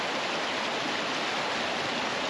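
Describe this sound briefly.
Creek water rushing over rocks in shallow rapids, a steady, even rush.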